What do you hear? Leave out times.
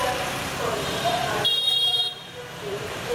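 Busy street traffic of motor scooters and cars.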